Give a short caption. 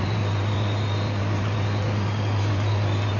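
A steady low hum runs unbroken throughout.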